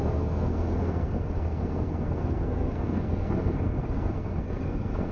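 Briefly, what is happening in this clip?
Motor scooter engine running under way, heard from the rider's seat.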